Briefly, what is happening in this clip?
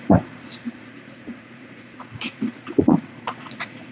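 Scattered light knocks and rustles of kittens moving about and climbing.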